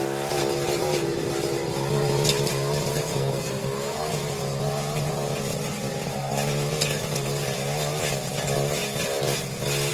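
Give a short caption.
Backpack brush cutter's engine running at working speed, its pitch rising and falling as the spinning blade cuts through grass and weeds.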